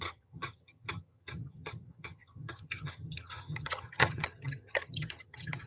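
Crunchy Bingo Mad Angles triangle chips being chewed close to the microphone: a steady run of crisp crunches, about two to three a second.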